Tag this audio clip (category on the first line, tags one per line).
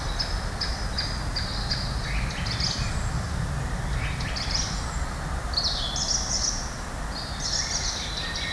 Soundscapes > Nature
data-to-sound
artistic-intervention
natural-soundscape
phenological-recording
raspberry-pi
modified-soundscape
field-recording
Dendrophone
alice-holt-forest
weather-data
soundscape
nature
sound-installation